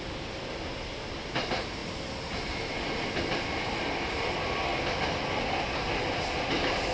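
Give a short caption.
Nose Electric Railway 1700 series electric train running, heard from inside the front car.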